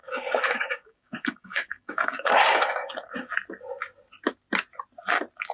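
Small plastic parts being handled: a run of light clicks and taps, with a longer rustling scrape about two and a half seconds in, as an RC truck's on/off switch and its label plate are fitted in place.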